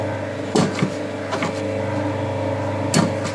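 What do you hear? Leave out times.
Small parts clicking and tapping as they are handled and fitted onto the back of a Traxxas TRX 3.3 nitro model engine during a pull-start installation.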